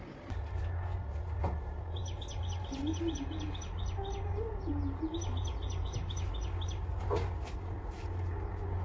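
A bird chirping in two quick runs of rapid, evenly repeated high chirps, over a steady low hum.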